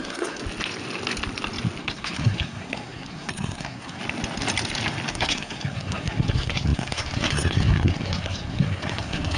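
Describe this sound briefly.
Mountain bikes rolling down a rocky dirt trail: tyres crunching over gravel and the bikes rattling and clicking over bumps, in irregular bursts.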